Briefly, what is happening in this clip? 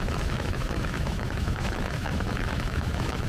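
Steady rain falling, with a dense patter of drops striking hard surfaces and a low, steady rumble beneath.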